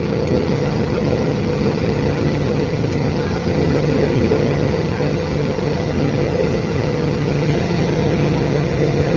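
Steady street background noise with a constant mechanical hum.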